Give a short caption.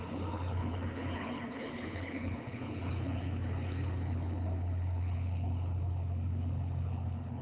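EMD GP40MC diesel locomotive pushing a commuter train away from the station, its engine working hard as it throttles up slowly, described as struggling to throttle up. Heavy wind rumble on the microphone runs under it.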